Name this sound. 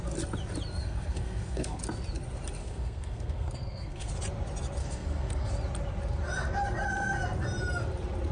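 rooster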